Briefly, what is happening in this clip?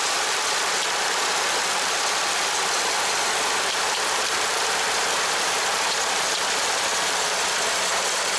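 Kubota combine harvester running steadily as it cuts and threshes lodged rice, a loud even machine noise with a steady low hum.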